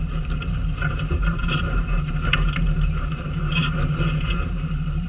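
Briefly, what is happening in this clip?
Off-road vehicle's engine running steadily at crawling speed, with the tyres crunching and popping over loose rock.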